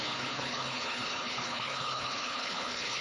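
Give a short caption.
Several small radio-controlled model boat engines running together, their pitch sweeping up and down as they are revved.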